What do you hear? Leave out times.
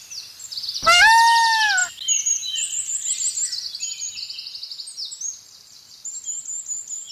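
Small songbirds chirping and twittering.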